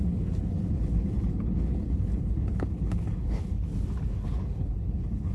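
Loud, steady low rumble of an Airbus A320 heard from inside the passenger cabin around landing, with a few brief knocks and rattles.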